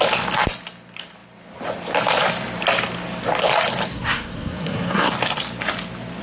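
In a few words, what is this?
slime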